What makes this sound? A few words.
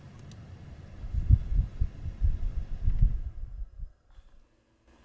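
HVAC blower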